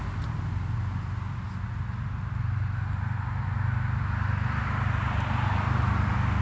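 Steady low hum of a motor vehicle's engine, with a hiss of road noise that swells in the second half.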